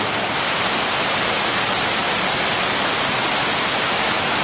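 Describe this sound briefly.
A 100-foot waterfall pouring: a loud, steady, unbroken rush of falling water.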